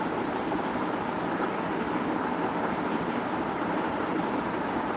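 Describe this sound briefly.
Pencil sketching on paper.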